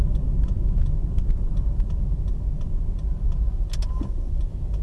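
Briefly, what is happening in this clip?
Car driving slowly, heard from inside the cabin: a steady low rumble of engine and tyres on the road, with scattered light clicks and rattles.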